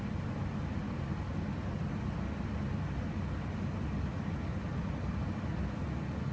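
Steady, deep rushing noise of airflow and engines heard inside an aircraft in cruise at high altitude.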